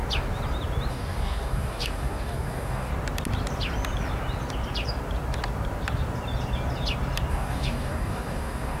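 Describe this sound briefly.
Small birds chirping over a steady low rumble.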